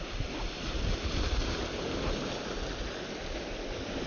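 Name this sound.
ocean waves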